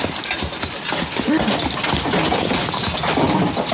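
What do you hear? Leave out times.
Team of Belgian draft horses walking, their hooves clopping steadily on leaf-covered ground, along with the rattle of their harness and the wagon they pull.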